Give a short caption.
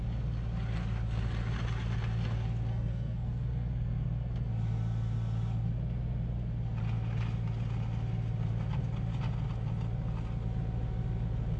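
Komatsu PC16 mini excavator's diesel engine running steadily as the machine pushes snow with a front-mounted plow, with stretches of louder scraping and rushing noise from the blade working the snow.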